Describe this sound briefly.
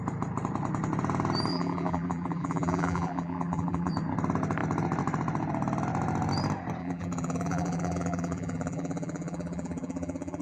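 1992 Honda motorcycle engine running and being revved as it pulls away, its pitch rising and falling with the throttle.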